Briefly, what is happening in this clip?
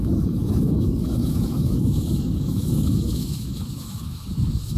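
Wind buffeting the microphone.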